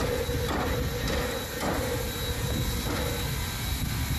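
A standing train's locomotives, the 2-6-6-2 steam locomotive and an idling diesel: a steady low rumble with three sharp knocks about a second and a quarter apart.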